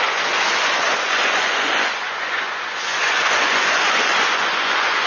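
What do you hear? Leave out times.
Small ocean waves breaking and washing up a sandy beach.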